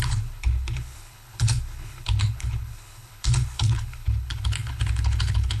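Computer keyboard keystrokes as code is edited letter by letter: scattered taps, a short pause about halfway, then a quicker run of keys.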